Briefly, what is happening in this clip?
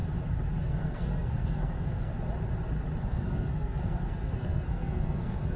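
Steady low road and engine rumble of a car at highway speed, heard from inside the cabin.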